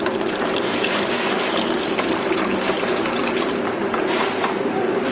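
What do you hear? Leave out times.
Sodium hypochlorite solution poured in a thin stream from a glass beaker into a plastic bucket of effluent, trickling as it is stirred, over a steady background hum.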